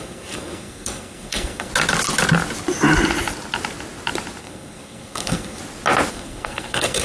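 Light, scattered clicks and taps of small plastic action-figure accessories being handled and set down on a tabletop, as a toy shield is put down among the other pieces.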